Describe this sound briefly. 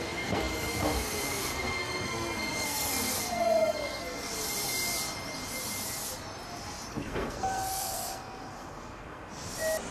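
Nagoya subway N3000 series electric train braking into the station, its Toyo IGBT-VVVF inverter whine falling in pitch as it slows, with wheel knocks over the rails and a steady high squeal while it comes to a stop.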